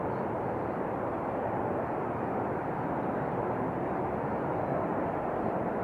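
Grumman EA-6B Prowler's twin J52 turbojet engines running at takeoff power as the jet starts its takeoff roll, a steady, unbroken jet noise.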